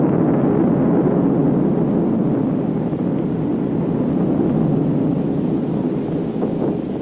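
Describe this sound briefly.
Low, steady roar of an F-15 fighter jet's crash fireball as the fuel of the fully fuelled aircraft ignites, slowly fading.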